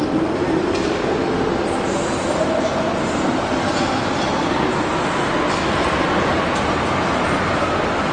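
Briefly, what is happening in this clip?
DUEWAG U2-type light-rail train pulling out of an underground station, its traction motors whining in a smoothly rising tone as it accelerates away over a steady rumble of wheels on rail.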